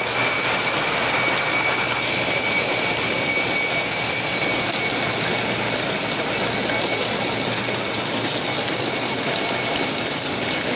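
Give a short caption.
Steady high-pitched whine of an aircraft turbine, two high tones held over a constant rushing noise, heard from aircraft standing on the apron.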